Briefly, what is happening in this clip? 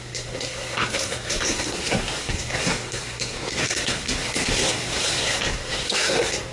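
Handling noises as someone gets ready to go out: scattered light clicks, taps and clothing rustles from putting on shoes and a jacket and picking up a canvas tote bag and purse.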